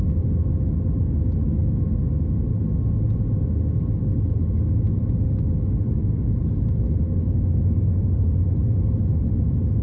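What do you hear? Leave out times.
Inside the cabin of a Boeing 737-8 MAX during the takeoff roll and lift-off.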